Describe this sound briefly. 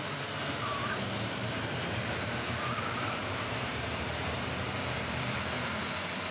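A pack of 60cc two-stroke racing karts running hard, with many high engine whines overlapping.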